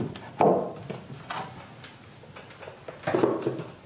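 Knocks and clunks of a metal pipe bracket being handled and set against an OSB wall panel: a sharp knock just under half a second in, a lighter one a little later, and a longer clattering knock about three seconds in.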